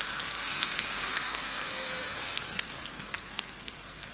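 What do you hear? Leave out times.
N-gauge model train (Micro Ace Seibu 4000 series, four cars) running by on the track.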